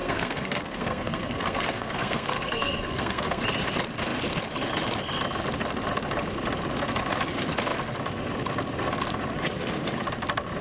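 Low racing cart rolling over asphalt: a steady, loud rumble and rattle from its wheels and body, with a few faint short squeaks in the first half.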